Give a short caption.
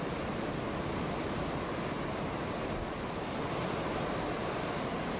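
Hurricane wind and storm surf: a loud, steady rush of wind and waves breaking over a dock.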